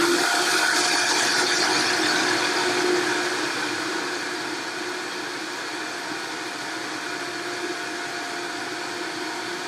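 Countertop blender running on high, turning a thick cashew ranch dressing smooth: a steady motor hum with a whirring wash over it, loudest at the start and easing over the first few seconds. The speed was raised because a rattle meant the cashews were not yet fully blended.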